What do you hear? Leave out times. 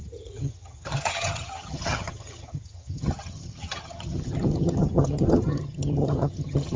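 Small glass tea glasses being washed by hand in a bowl of water: water sloshing and glass lightly clinking.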